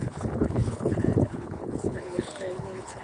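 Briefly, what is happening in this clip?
Wind buffeting the microphone in irregular low rumbles, with faint, indistinct talk.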